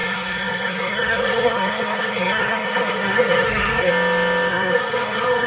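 Levoit LV600HH humidifier running with a very loud, steady whining hum made of several fixed tones, a noise the owner likens to worn-out motor bearings.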